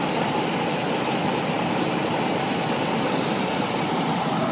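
A steady, even rushing noise that stays unchanged, with no distinct events.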